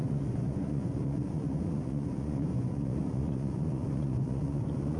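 Steady road and engine noise of a moving car heard from inside the cabin, a low, even rumble.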